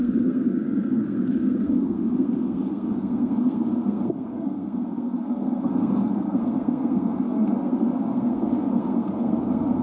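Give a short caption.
Kitchen faucet running, its stream pouring over wet hair and splashing into a stainless-steel sink as the hair is rinsed.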